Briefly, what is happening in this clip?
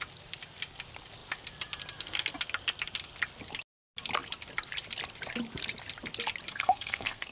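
Leafy greens being washed by hand in a stainless steel bowl of water: water trickling and splashing in many small splashes as the leaves are swished and lifted out.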